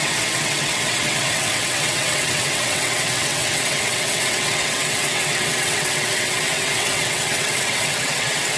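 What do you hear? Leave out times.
Band sawmill blade running steadily through a large teak log.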